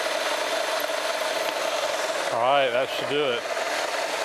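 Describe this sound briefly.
Radial drill press running at 1425 RPM, a number 25 drill bit boring a deep tap-drill hole into a cast iron casting: a steady hum with a rasping cutting noise.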